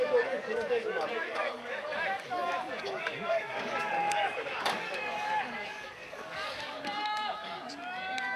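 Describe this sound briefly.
Many voices of American football players chattering and shouting over one another.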